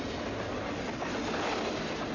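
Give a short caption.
Double-stack freight train rolling past, loud and steady, its wheels clacking on the rails in an irregular run of clicks.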